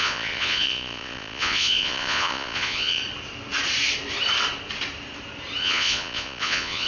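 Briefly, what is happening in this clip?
A woman breathing hard and rhythmically while doing weighted lunges.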